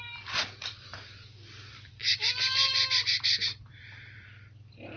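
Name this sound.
kitten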